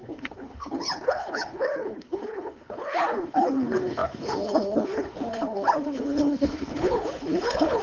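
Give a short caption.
A litter of young Dalmatian puppies whining and yipping, several at once.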